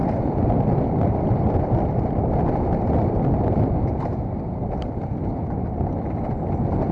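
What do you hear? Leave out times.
Wind buffeting a helmet-mounted GoPro's microphone at riding speed, over the rumble of mountain-bike tyres on a rough dirt trail, with scattered sharp clicks and rattles from the bike.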